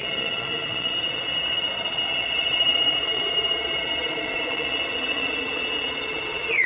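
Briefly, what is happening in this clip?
Stepper motors of a Techno CNC router driving the gantry in a rapid homing move.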